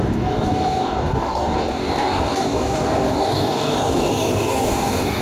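Dassault Falcon 50 business jet's three turbofan engines running on landing approach: a steady jet rush with a faint whine, over a low rumble of wind on the microphone.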